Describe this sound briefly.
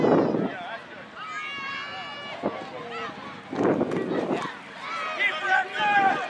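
High-pitched voices shouting outdoors: a long call that falls in pitch.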